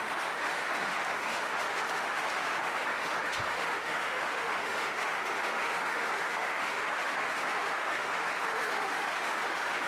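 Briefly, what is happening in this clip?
Audience applauding steadily, the dense patter of many hands clapping at once.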